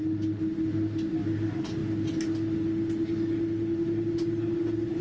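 General Electric GEnx engine of a Boeing 787-9 starting up, heard from inside the cabin: a steady drone whose tone creeps slightly higher near the end, over a low pulsing throb and a few faint clicks.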